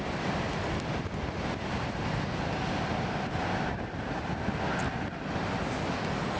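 Freight train rolling across a steel girder bridge: a steady low rumble, with wind buffeting the microphone.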